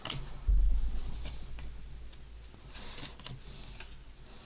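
Baseball cards being handled and flipped through by hand, with faint clicks and rustles of card stock. A dull low thud comes about a second in, its rumble dying away over the next few seconds.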